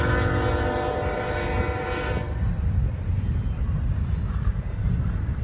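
Diesel locomotive air horn sounding one long multi-note blast of about two and a half seconds, which stops suddenly, over the steady low rumble of a long intermodal freight train rolling past on the main line.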